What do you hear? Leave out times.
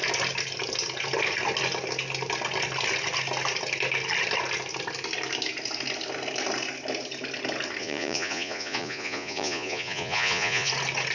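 Water splashing and trickling in a tank crowded with goldfish, a steady run of small splashes over a low, steady hum.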